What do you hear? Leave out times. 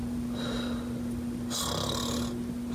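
A person making snoring sounds.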